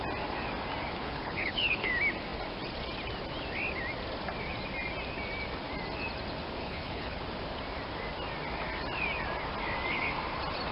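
Songbirds singing in short warbled phrases over a faint, steady outdoor hiss.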